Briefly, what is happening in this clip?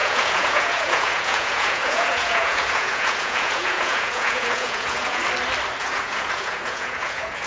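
A large audience applauding steadily, with a few voices calling out in the crowd.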